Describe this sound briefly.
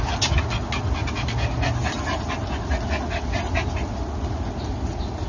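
Small Yorkshire terrier panting quickly.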